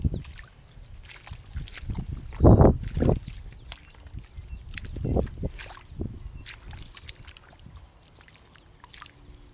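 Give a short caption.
Footsteps squelching and sloshing through waterlogged, muddy field soil.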